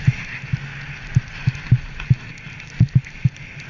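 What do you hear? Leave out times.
Skis running through deep powder snow, heard through a helmet-mounted camera: a steady rush of snow and wind with frequent thumps and knocks as the skis turn and hit bumps.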